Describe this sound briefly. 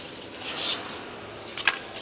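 Cut pieces of EPS foam rubbing and scraping against each other as they are slid out of the block by hand, in irregular scratchy bursts, with a couple of sharp clicks.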